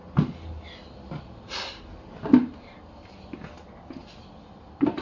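A few short, sharp flaps and rustles of laundry being shaken out by hand, the loudest about halfway through.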